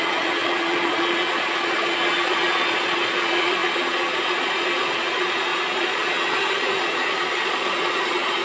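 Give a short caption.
Kenwood 250-watt six-speed hand mixer running with no load, its motor whine coming up to speed at once at switch-on and climbing gradually in pitch as it is stepped up through the speeds.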